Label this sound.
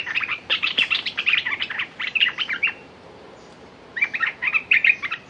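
bulbul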